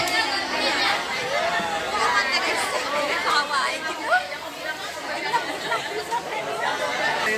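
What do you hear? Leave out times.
Many people chattering at once, overlapping voices with no single speaker standing out, at a steady level throughout.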